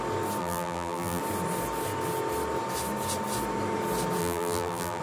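Airbrush spraying paint: a steady hiss, with a steady thin whine under it.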